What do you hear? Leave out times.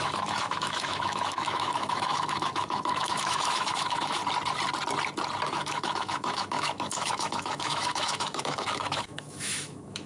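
Kitchen food-preparation sounds.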